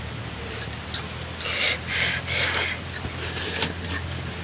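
Steady high-pitched chirring of insects, with a few light clinks of steel tiffin containers being handled.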